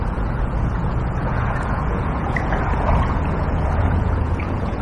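Steady rushing of a small river's current flowing past the bank, with a few faint bird chirps.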